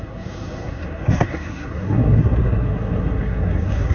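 Low rumble of a 2011 VW Jetta on the move, heard from inside the cabin, with a single knock about a second in. The rumble grows louder from about two seconds in.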